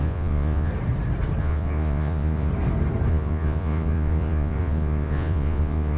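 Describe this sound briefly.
Cabin noise of a moving TransJakarta city bus heard from inside: a steady low engine and road rumble with a few faint knocks.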